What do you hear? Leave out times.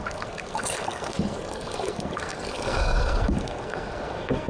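Water splashing and dripping as an old fish lip-gripper full of sand and gravel is lifted out of a stream beside a plastic kayak, over a steady hiss of moving water. Scattered knocks against the kayak's plastic hull come and go.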